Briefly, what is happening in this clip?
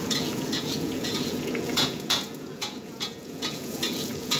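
Sliced shallots, garlic, galangal and bay leaves sizzling in a little hot oil in a steel wok.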